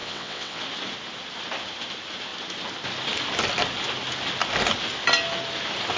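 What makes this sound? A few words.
concrete rubble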